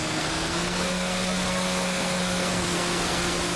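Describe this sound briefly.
Electric motor and propeller of a Skywalker X5 flying wing heard from its onboard camera.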